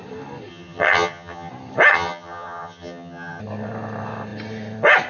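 A dog barking: three sharp single barks, two about a second apart and a third some three seconds later, with a low steady drone between the last two.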